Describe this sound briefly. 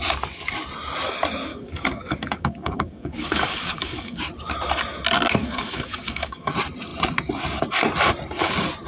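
Cardboard packaging scraped and rustled by hand as a clear plastic display case is worked out of its box, in irregular short strokes with scattered light clicks and taps.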